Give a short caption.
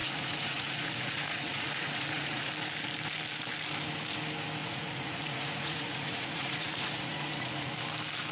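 Shredded cabbage and carrots sizzling in a frying pan under a steady hum.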